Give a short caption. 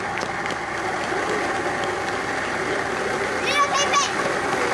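A wheelchair rolling along, making an even noise that grows steadily louder.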